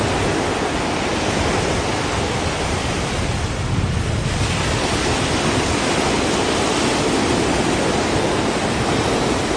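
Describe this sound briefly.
Wind and sea surf.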